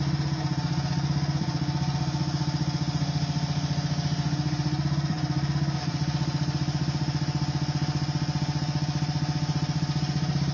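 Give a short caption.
HighTop HT10 mini excavator's engine running steadily at a constant speed while the machine digs.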